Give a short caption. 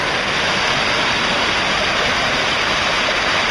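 Steady rushing of water pouring over a small river waterfall.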